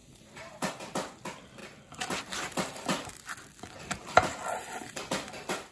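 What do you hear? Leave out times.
A spatula scraping and clinking against a baking tray while a baked burrito is lifted out.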